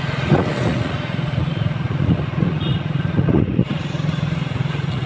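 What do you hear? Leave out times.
Motorbike engine running steadily at cruising speed, with wind and road noise rushing over the microphone.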